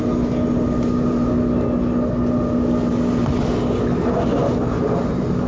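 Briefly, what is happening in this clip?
Electric commuter train running: a steady rumble with a motor hum.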